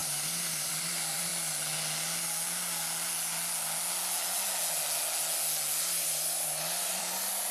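Turbocharged diesel International Harvester pulling tractor at full throttle dragging the weight sled: a steady, wavering engine note under a loud hiss. The sound drops away shortly before the end.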